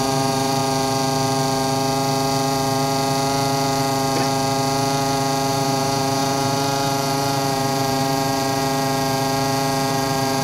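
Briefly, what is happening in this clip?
Steady low electrical hum with an even series of overtones, unchanging in level.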